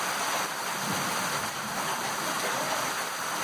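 Heavy downpour mixed with hail: a steady, dense hiss of rain and hailstones pelting the ground.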